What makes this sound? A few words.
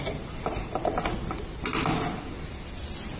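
hand tool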